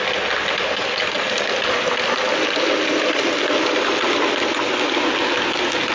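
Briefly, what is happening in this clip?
Model railway train running on the layout's track: a steady rattle of wheels clicking over the rail joints with a motor hum underneath.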